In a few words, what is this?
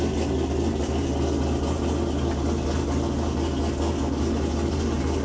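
car engine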